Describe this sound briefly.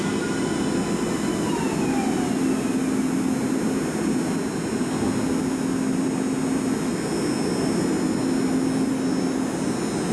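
MARTA rapid-transit train pulling slowly into an underground station.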